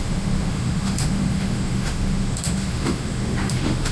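A few sharp computer mouse clicks, one about a second in, a quick pair in the middle and one more near the end, over a steady low electrical hum.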